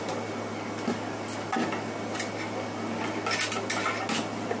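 Scattered clicks and metallic clinks of parts and tools being handled while a PCP high-pressure air compressor is reassembled: one sharper knock a little under two seconds in, then a quick run of clicks a second or two later.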